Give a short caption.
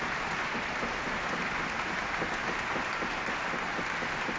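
Concert-hall audience applauding after an orchestral performance.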